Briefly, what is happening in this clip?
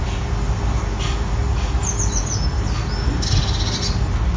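A songbird singing a few short, high-pitched phrases of quick falling and twittering notes, with pauses between them, over a faint low background rumble.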